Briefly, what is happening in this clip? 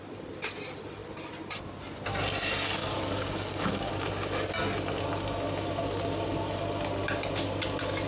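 A few faint clinks of a utensil on crockery.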